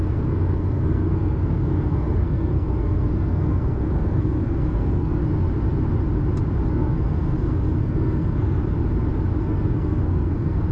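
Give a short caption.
Steady in-cabin noise of an Airbus A220 descending: the even drone of its Pratt & Whitney PW1500G geared turbofan engines and the rush of air past the fuselage, heard from a seat beside the engine, with a faint steady whine over the low hum.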